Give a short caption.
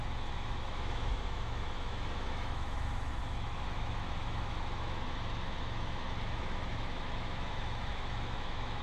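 Steady cabin noise of a Robinson R22 helicopter in cruise flight: its four-cylinder piston engine and two-blade rotor make a loud, unchanging low drone with a fast pulsing beat.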